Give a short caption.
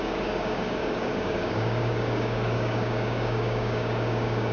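CNC lathe machining a small screw under flood coolant.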